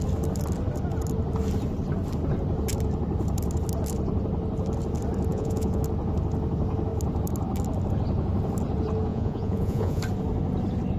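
Wet fishing net and water weeds being handled by hand, with scattered small clicks and rustles over a steady low rumble and a faint steady hum.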